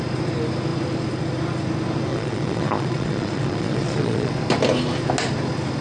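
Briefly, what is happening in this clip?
Restaurant kitchen sounds.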